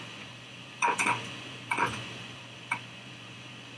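A handful of sharp computer mouse clicks, three close together about a second in, then single clicks about a second apart, over near-silent room tone.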